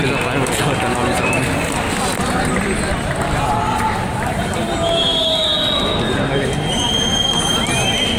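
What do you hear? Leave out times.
Shouted calls and voices of kabaddi players and onlookers, rising and falling in loudness.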